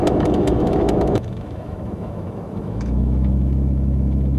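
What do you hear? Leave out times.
Vehicle driving.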